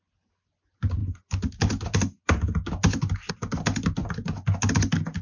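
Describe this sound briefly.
Fast typing on a computer keyboard.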